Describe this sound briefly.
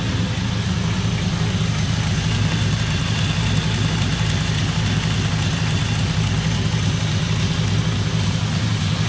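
1948 Cadillac 346 flathead V8 idling steadily at closed throttle.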